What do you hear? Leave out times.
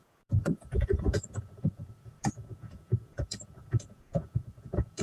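Typing on a computer keyboard.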